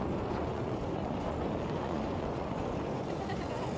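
Motorbike on the move, a steady rush of engine and road noise that holds even throughout.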